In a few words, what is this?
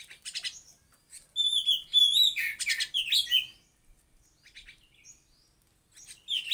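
myna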